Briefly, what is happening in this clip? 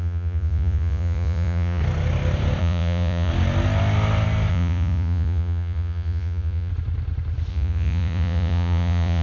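Quad bike (ATV) engine running steadily under load, its revs rising and falling a couple of times as it crawls through soft bog.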